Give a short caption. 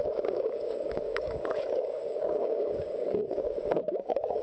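Muffled underwater noise through a camera's waterproof housing: a steady mid-pitched hiss with irregular low thumps of water moving against the housing.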